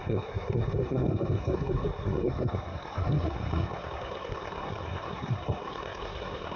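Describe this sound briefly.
A radio-controlled model lifeboat's motor running steadily as the boat cruises, heard as a faint continuous whine over a hiss.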